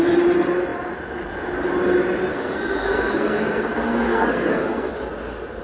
Sound effects > Vehicles
tram3 accelerate
A tram accelerated on an almost-winter day. The sound was recorded in Hervanta, Tampere, using the built-in microphone of the Samsung Galaxy S21 FE. No special grea was used besides that; the recorder just simply tried his best to prevent noise. The sound was recorded to be used as a sample for a binary audio classification project.
tram, tram-accelerate, traffic